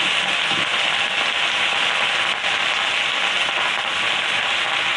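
Hot oil sizzling steadily in a frying pan under a heap of fresh sour greens (tok shak) as they begin to wilt.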